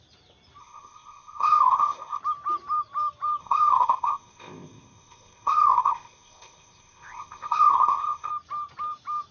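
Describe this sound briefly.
Zebra dove (local perkutut) singing over and over.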